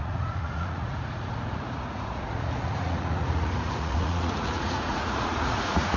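Road and wind noise of a moving car: a steady low rumble under a hiss that grows louder toward the end.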